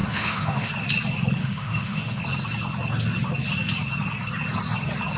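Insects droning steadily on several high pitches, with a short high chirp that repeats about every two seconds, over a low even hum.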